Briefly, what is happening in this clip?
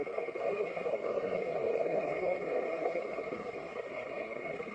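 Scuba regulator exhalations underwater.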